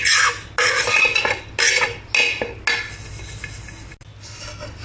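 Scrapes and clinks of a ceramic plate and utensil as dry ground spices are scraped off the plate into a glass blender jar. The sounds come as about six short strokes and thin out after about three seconds.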